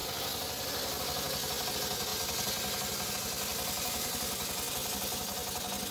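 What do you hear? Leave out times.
Engine of a homemade circular-saw rig running steadily.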